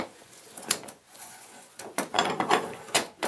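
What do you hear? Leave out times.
Metal tool clicking and clinking in quick, irregular clusters against a bathtub faucet's valve stem as a socket wrench turns the stem back in.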